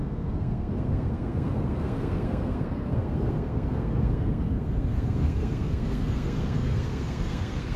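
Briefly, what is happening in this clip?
Wind buffeting the microphone over ocean surf washing against a rock ledge.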